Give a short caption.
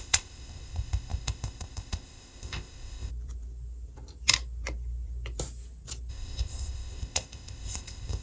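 Light, scattered clicks and taps of fingers handling a small plastic tray, over a faint steady low hum.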